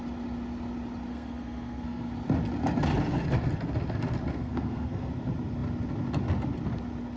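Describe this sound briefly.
Mack LEU garbage truck's diesel engine running while the Curotto-Can arm works, with a steady hydraulic whine for long stretches.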